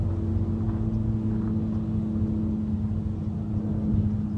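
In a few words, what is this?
softball bat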